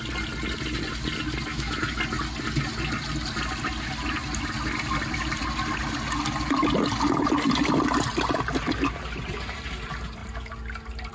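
1955 Eljer Duplex toilet flushing, its bowl water swirling down the trapway. There is a louder, choppy surge of water about seven seconds in, then the sound quiets down.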